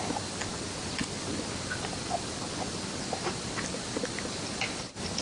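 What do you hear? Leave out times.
A young child eating from a plate with a small spoon: faint, scattered clicks of the spoon and chewing over a low steady hiss.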